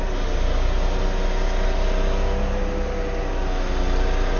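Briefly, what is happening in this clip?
Timber truck's diesel engine running with the loader crane's hydraulics engaged.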